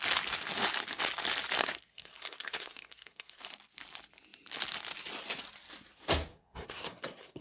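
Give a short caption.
Clear plastic parts bag packed with small metal screws and nuts crinkling as it is handled, the hardware shifting inside.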